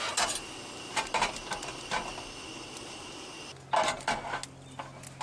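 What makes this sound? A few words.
cookware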